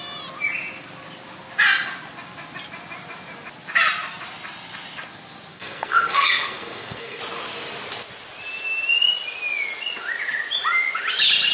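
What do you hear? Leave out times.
Birds chirping and calling in forest.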